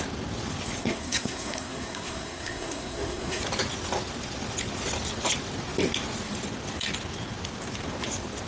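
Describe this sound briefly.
Plastic parts of a Transformers action figure clicking and knocking as it is handled and its parts are pushed and repositioned: scattered irregular clicks with a few louder snaps.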